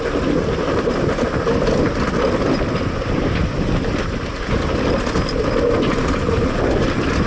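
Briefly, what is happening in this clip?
Motorcycle ridden along a rough dirt track: continuous engine and road noise with wind on the microphone and irregular knocks and rattles from the bumps.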